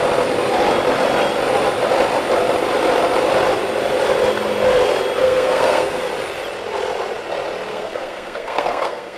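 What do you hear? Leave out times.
Four cordless reciprocating saws (Metabo, DeWalt, Hilti and Milwaukee) cutting through a 2x12 studded with framing nails at once, running steadily with a thin high whine over the blade noise.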